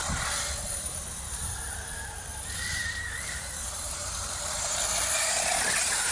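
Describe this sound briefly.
Radio-controlled truck driving on snowy ice, its motor whining up and down in pitch as it speeds up and slows.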